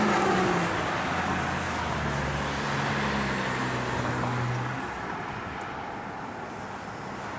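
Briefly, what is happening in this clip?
Passing road traffic: vehicles driving by, with low engine tones that change pitch.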